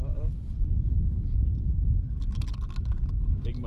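Wind buffeting the microphone with a steady low rumble, and a short burst of rattling and clicking about two and a half seconds in as a hand rummages in a cloth bag to draw from it.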